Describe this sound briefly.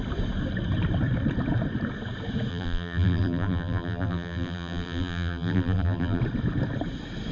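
Underwater noise picked up by the camera during a scuba dive.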